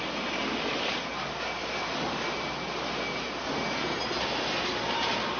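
Steady factory-floor machinery noise: a continuous even hiss and rumble with a faint hum, and no distinct strikes.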